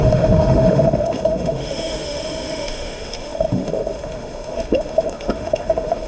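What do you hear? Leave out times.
Scuba diver breathing through a regulator, heard underwater.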